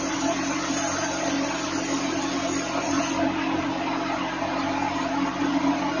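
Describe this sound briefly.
Gravity-feed paint spray gun hissing as it sprays.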